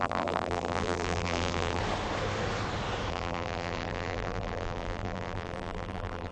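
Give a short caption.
Diesel locomotive engine running with a steady low hum as the locomotive approaches slowly.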